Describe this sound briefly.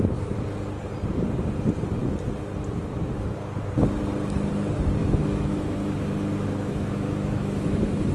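Wind buffeting the microphone in irregular low rumbles, over a steady low droning hum.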